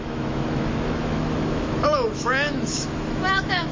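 Loud, steady rushing background noise with a low hum under it, inside a glass-roofed indoor rainforest. Voices join about halfway through.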